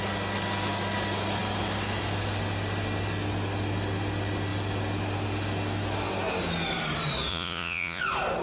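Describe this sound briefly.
Mazak VCN 700D vertical machining center spindle running with a steady hum.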